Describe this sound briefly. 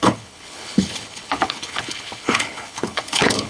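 A TV circuit board being handled and shifted on a hard surface, making a scatter of irregular knocks, taps and clicks.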